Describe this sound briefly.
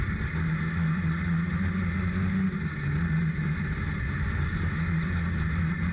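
A 500 Open outlaw kart's engine racing, heard loud from the cockpit. Its pitch rises and falls again and again as the kart accelerates and backs off through the turns of the dirt oval.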